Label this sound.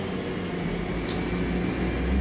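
diesel engine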